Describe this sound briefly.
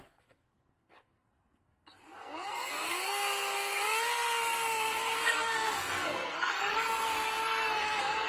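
EGO 18-inch 56-volt battery chainsaw cutting through a log: a steady electric motor whine with the rasp of the chain in the wood.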